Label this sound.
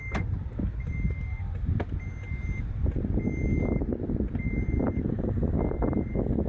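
car chime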